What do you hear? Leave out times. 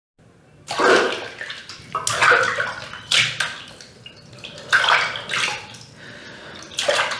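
Water splashing and sloshing in a bathtub as a person moves an arm through it.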